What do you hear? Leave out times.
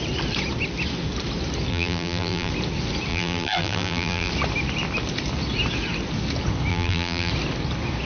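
Mute swan cygnets peeping, a steady stream of short, high calls as they feed. Three sharp taps stand out as the loudest sounds.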